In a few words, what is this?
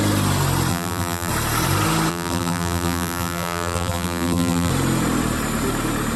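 car engine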